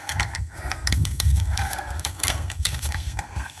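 Bare copper bond wire being bent and wrapped around a PVC pipe, making scattered, irregular light clicks and taps over a low rumble.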